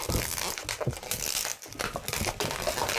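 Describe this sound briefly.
Long latex twisting balloon being pinch-twisted by hand: the rubber rubs and creaks against itself and the fingers in a quick run of small, irregular crackles.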